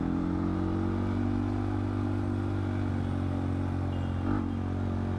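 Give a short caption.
Yamaha MT-15's 155 cc single-cylinder engine running through a loud exhaust, heard from the rider's seat while riding.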